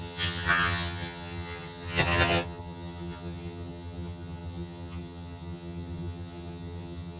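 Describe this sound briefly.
Steady low hum of background noise.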